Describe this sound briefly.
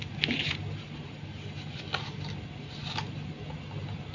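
Kitchen handling noises while cooking: a few sharp clicks and taps, with scattered rustling, over a steady low hum.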